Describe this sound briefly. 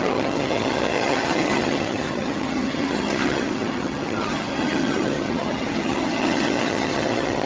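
CSX intermodal freight train's double-stacked container cars rolling past close by at a level crossing: a steady rumble and clatter of steel wheels on the rails.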